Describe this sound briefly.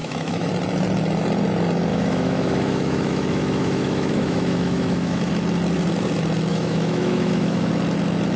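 Small propeller aircraft's piston engine being started: a brief crank.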